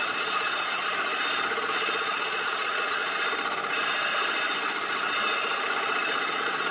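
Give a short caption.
Coarse sandpaper rasping against the edge of a crash cymbal spinning on a lathe, smoothing its rough grinder-cut edge; steady ringing tones run through the sanding noise.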